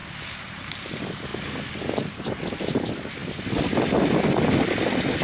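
UltraVair 35 hp twin-cylinder four-stroke engine, made from a third of a Corvair engine, driving the propeller of a Mini-Max ultralight as it comes in low and rolls along the runway. It gets louder about three and a half seconds in as the plane comes close.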